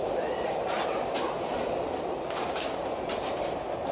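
Subway train running, heard from inside the car: a steady, even rumble, with a few sharp clacks from the wheels on the track spread through it.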